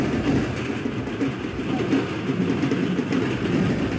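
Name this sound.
crowd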